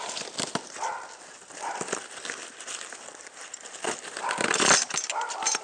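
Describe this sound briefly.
Plastic packing wrap rustling and crinkling as it is handled and pulled off a motorcycle.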